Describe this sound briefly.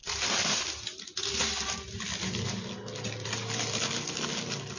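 Thin polythene sheet crinkling and rustling as it is handled and peeled back.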